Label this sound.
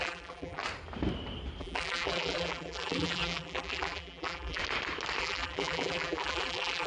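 firecrackers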